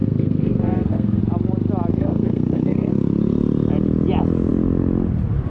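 Suzuki Gixxer 155's single-cylinder engine running in low-speed traffic, its pitch rising and falling with the throttle. The engine eases off near the end as the bike slows.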